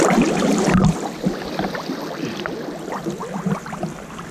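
Water sloshing and dripping as a trammel net is hauled in by hand, with two louder splashes in the first second, then smaller drips and trickles.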